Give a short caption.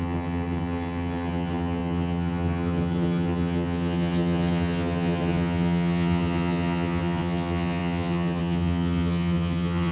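Heavy truck's diesel engine passing close by while pulling a long trailer.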